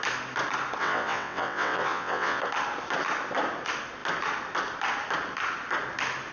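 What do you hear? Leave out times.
Table-tennis ball being hit back and forth in a steady rally.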